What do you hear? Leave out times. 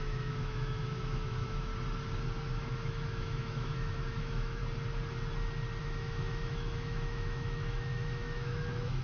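Steady rushing airflow noise in an LS-4 glider's cockpit. Over it, the variometer's audio tone holds one pitch that creeps slightly higher, the climb signal in a thermal.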